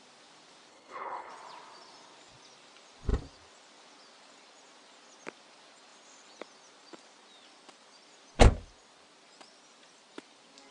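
Jeep Wrangler door: a dull thump about three seconds in, a few faint clicks and taps, then the door slammed shut near the end, the loudest sound.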